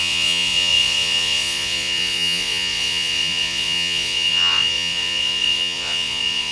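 Steady machine noise with a constant high-pitched whine over a low hiss and rumble.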